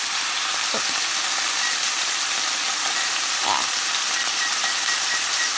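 Mahi mahi fillets frying in a skillet, a steady sizzle, with a brief knock about three and a half seconds in.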